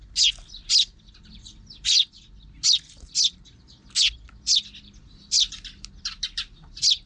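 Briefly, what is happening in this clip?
Eurasian tree sparrows chirping.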